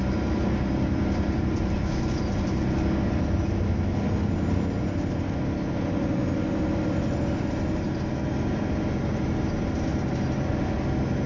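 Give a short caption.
Volvo DH12D 12.1-litre six-cylinder diesel engine of a Volvo B12BLE bus running steadily, a deep even drone heard inside the passenger cabin near the rear.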